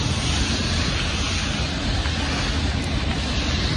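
Steady outdoor street noise: road traffic with a low rumble of wind on the phone's microphone.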